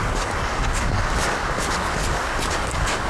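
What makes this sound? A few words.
footsteps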